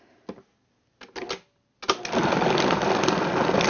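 A few light plastic clicks, then about halfway through a food processor motor starts and runs steadily, grinding a thick paste of ground pork and ice into a fine meatball mix.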